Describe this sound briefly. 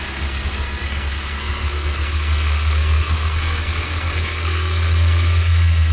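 Go-kart engine running under the driver.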